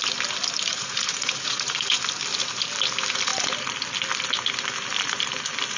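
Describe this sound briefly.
Butterflied milkfish (bangus) frying in hot oil in a pan.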